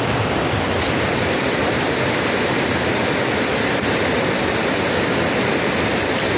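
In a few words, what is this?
river rapids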